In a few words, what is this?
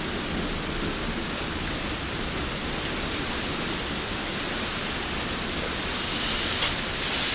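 rain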